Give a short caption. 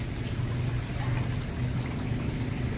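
Water from a frog-shaped fountain spout pouring and splashing steadily into a koi pond, with a steady low rumble underneath.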